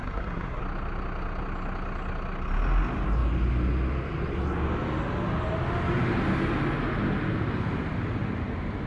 Ostviertel, Essen, Deutschland - essen, eiserne hand, fire brigade
An der Feuerwache der Berufsfeuerwehr. Der Klang des Öffnens eines Garagentors, das Starten des Einsatzwagens, Verlassen der Garagen, Abfahrt und Einschalten des Signalhorns im Wegfahren.
At the fire brigade. The sound of the opening of the garage door, the starting of the wagon machine, the departure and start of the signal horn fading away.
Projekt - Stadtklang//: Hörorte - topographic field recordings and social ambiences